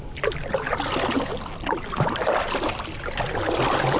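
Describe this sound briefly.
Water splashing and trickling around a canoe's hull on a river, in uneven bursts.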